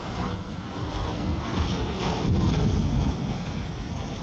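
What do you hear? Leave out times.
Boeing 737-800 airliner's CFM56 turbofan engines on landing approach at low power.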